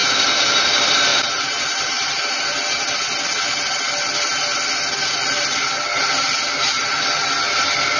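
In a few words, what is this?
power saw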